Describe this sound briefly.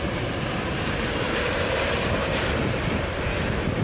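Airbus A380's four Engine Alliance GP7200 turbofans landing: a steady jet noise with a high whine that falls in pitch as the airliner passes close.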